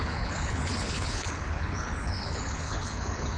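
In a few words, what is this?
birds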